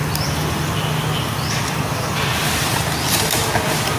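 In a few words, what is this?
animal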